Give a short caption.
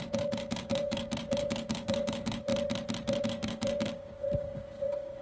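Japanese railway level-crossing alarm sounding as the crossing closes for an approaching train.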